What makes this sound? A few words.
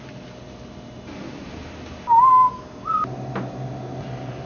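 air hiss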